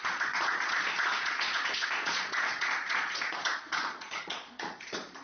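A small group applauding: steady hand clapping that thins to a few scattered claps near the end.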